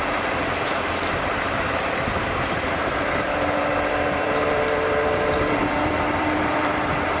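Crane's engine and hydraulics running steadily as the boom and Cut-n-go head work in the treetop, with a hum whose held pitch shifts a couple of times as the load changes. Faint scattered clicks sound over it.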